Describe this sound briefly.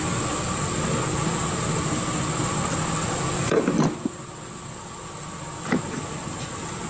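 Sharp clicks of hand tools and wire being handled during a wiring splice.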